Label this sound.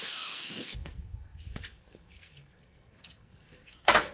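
angle grinder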